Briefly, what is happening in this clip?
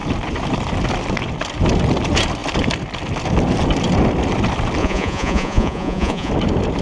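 Mountain bike ridden fast down rocky dirt singletrack: wind buffeting the microphone over the clatter and rattle of the bike and its tyres on loose stones.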